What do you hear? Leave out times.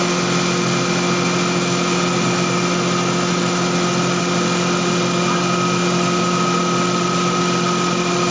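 Rice husk grinding machine running steadily, its belt-driven electric motor and grinding rotor making a loud, continuous drone with a few steady whining tones.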